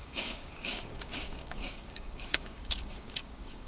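A person chewing crunchy TGI Fridays onion ring snacks, with a few sharp crunches scattered through the chewing.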